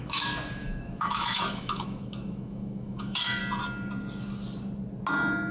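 Stainless steel sheet-metal chip-tray cover of a Tormach PCNC 440 being handled and set in place: several sharp metallic clanks, about one every second or two, each ringing briefly.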